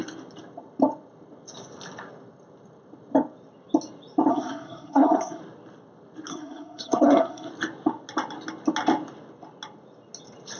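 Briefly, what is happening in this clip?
Wet, salted napa cabbage, daikon and carrots squelching and crunching as a hand presses them down hard into a glass jar, tamping the kimchi to force out air bubbles. The sounds come in short irregular bursts with brief pauses between presses.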